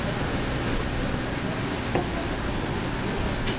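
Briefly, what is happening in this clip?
Steady rushing background noise with a few scattered sharp ticks of a knife blade meeting a cutting board while a fish fillet is trimmed.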